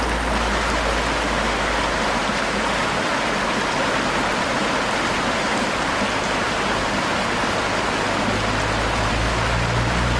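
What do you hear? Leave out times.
Shallow creek flowing over rocks: a steady, unbroken rush of running water.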